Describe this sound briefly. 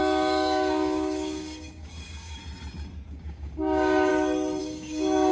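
Air horn of a Pan Am GE C40-8 diesel locomotive sounding a several-note chord in three blasts.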